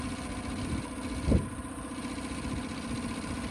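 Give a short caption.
Honda 8 hp four-stroke outboard running steadily at idle in a test tub.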